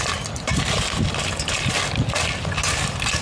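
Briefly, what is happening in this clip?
Metal spoon stirring crabs in a stainless steel bowl: shells clattering and the spoon scraping and knocking against the bowl in many irregular clicks.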